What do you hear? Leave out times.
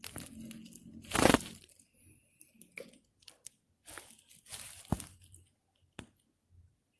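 Plastic wrapper crinkling and tearing in irregular short bursts as a small packaged item is handled.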